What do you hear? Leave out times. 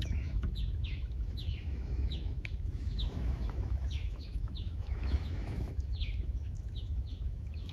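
Small birds chirping.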